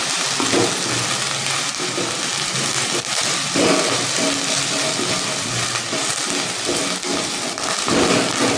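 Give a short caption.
Sliced vegetables stir-frying in hot oil in a nonstick kadai.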